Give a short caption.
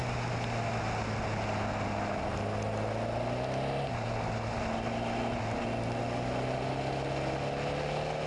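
Air-cooled Volkswagen flat-four engine of a Formula Vee race car at racing speed, heard onboard.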